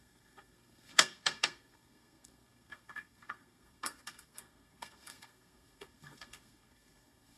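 Hard clicks and knocks of a plastic football helmet and its metal face mask being handled while a screw is lined up by hand. Three loud clicks come close together about a second in, followed by scattered lighter ticks.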